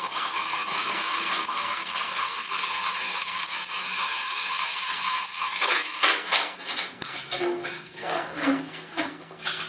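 Steel chain of a manual chain hoist rattling fast and continuously as the hand chain is pulled to lower a tractor. From about seven seconds in it slows to separate metallic clinks, about two a second.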